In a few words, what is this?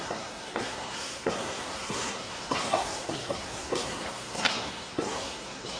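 footsteps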